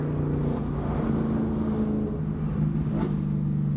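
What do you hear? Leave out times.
Straight-piped BMW M3 V8 with its mufflers cut off, heard from inside the cabin while driving: a loud, steady exhaust drone.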